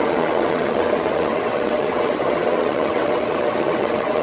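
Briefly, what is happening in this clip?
Fasco ceiling exhaust fan running steadily: an even rush of air with a steady mid-pitched hum.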